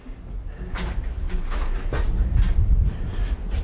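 Handling noise and wind rumble on a hand-held camera's microphone as the camera is swung round: a low rumble that builds toward the middle, with scattered knocks and rustles.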